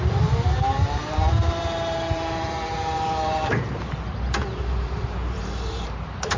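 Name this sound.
forklift hydraulic pump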